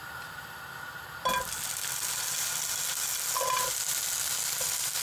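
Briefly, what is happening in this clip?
Sliced onion and carrot frying in hot oil in a nonstick pan.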